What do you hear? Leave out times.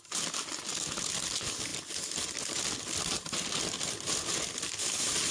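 Brown kraft paper bag being torn open and crumpled by hand.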